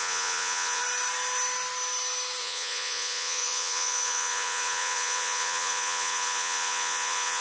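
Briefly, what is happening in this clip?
Compact trim router with a round-nose bit spinning up to a steady high whine and cutting a groove.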